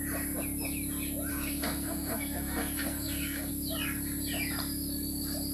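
Flock of domestic ducks calling with many short, quick quacks and chattering notes, several a second, over a steady background hum.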